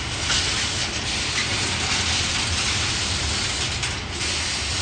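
Container freight train wagons rolling past, a steady rumble of steel wheels on rail.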